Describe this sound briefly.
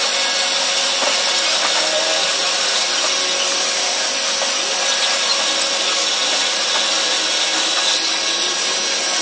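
A drilling machine running as a twist drill bores into a metal block under cutting fluid, a steady whirring hiss.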